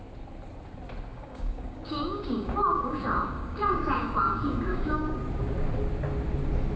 Kaohsiung International Airport Station, Taiwan - In the underpass
Walking in the station underpass